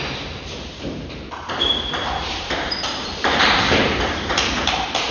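Table tennis doubles rally: the ball clicking back and forth off the bats and bouncing on the table, a quick run of sharp ticks with short ringing pings, two or three a second.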